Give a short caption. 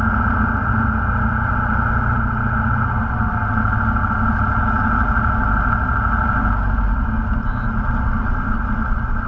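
Cessna 172 Skyhawk's piston engine and propeller running steadily, heard from inside the cockpit as the plane rolls along the runway.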